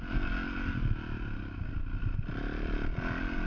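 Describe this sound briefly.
Enduro dirt bike engine revving up and down as it is ridden over rough ground.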